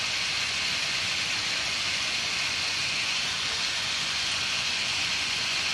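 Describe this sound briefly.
Small waterfall splashing down layered rock ledges: a steady rushing hiss of falling water.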